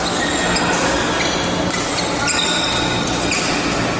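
Badminton hall sounds: shoes squeaking on the court floor and sharp racket strikes on shuttlecocks every second or so, over a steady low hum.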